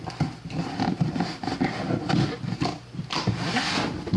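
A cardboard shipping box being handled and opened by hand: irregular knocks, taps and scrapes on the cardboard, with a longer scratchy scraping sound about three seconds in.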